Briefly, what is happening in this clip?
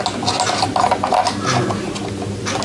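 Hard plastic clicking and rubbing as a DJI Mini 2 remote controller is handled and unfolded: a string of small sharp clicks over a light rustle.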